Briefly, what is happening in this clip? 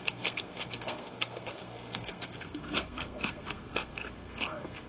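Close-up eating sounds: a quick run of small crisp crunches from chewing bean sprouts and stir-fried pork.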